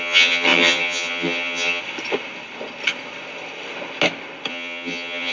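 Footsteps and scattered knocks and taps on hard surfaces, irregular, the loudest about half a second in and again a little past three and a half seconds in, over faint room tone.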